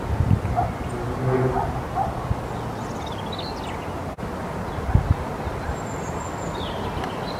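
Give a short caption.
Woodland birdsong.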